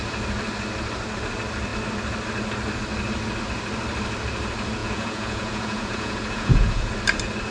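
Steady electrical hum of the Monarch 10EE lathe's drive running. About six and a half seconds in there is a short low thump, followed by a few light metal clicks.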